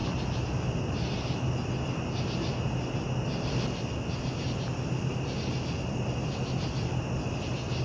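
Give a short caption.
Night insects calling in a continuous chorus.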